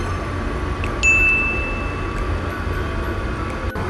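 A single high, bell-like tone that starts suddenly about a second in and fades over about a second, over a steady low hum.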